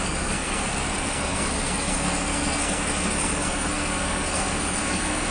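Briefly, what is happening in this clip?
Bus engine and road noise heard from inside the cabin while driving on a highway, a steady hum and rumble.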